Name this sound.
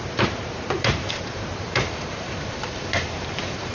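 tool strikes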